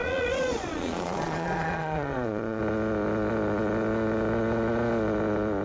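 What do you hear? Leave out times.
Kyosho MP9 TKI4 nitro buggy engine revving hard in repeated full-throttle runs, its pitch climbing and dropping as the buggy accelerates and brakes.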